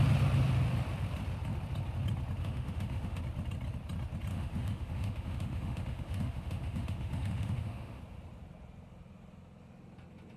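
Engine idling with a fast, even low throbbing, fading away over the last few seconds.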